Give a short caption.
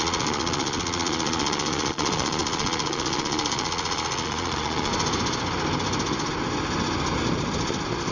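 Power rice thresher running steadily, its single-cylinder Kubota RD 65 diesel engine turning the threshing drum while rice stalks are fed in and threshed.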